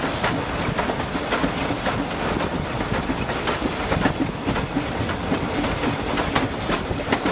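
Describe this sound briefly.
Steam-hauled railway carriage running along the line: a steady rumble of wheels on rail with clicks over the rail joints, heard at an open carriage window.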